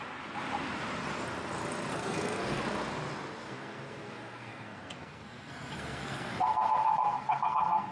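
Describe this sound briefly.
City street traffic: cars pass one after another, each swelling and fading.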